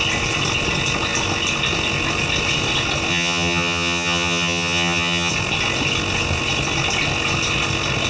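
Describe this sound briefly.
Steady rush of running water that goes on without a break, with faint steady hum tones underneath.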